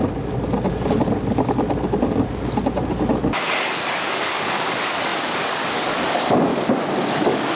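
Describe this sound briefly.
Heavy rain pouring down.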